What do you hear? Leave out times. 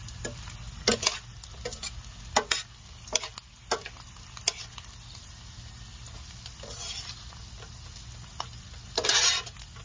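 Dried squid frying in oil in a stainless steel skillet: a steady sizzle broken by many sharp pops and clicks, with metal tongs tapping against the pan as the pieces are turned and lifted out.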